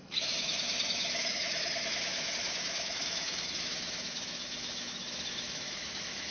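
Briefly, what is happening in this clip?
WowWee Dragonfly RC ornithopter in flight.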